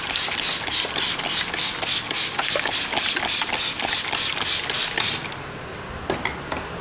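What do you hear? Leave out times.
Hands massaging a head of wet hair.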